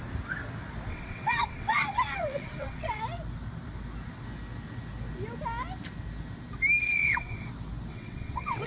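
Children's voices calling and chattering at a distance, with one loud, high-pitched held squeal about three-quarters of the way through, over a steady low rumble.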